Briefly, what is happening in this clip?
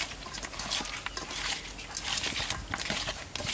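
A hand mixing raw frog pieces with seasoning powder in a metal bowl.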